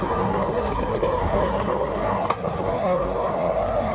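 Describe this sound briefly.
Subaru rally car's engine heard from inside the cabin, driven hard: it revs up repeatedly through the gears and falls back between shifts and braking, with some tyre squeal.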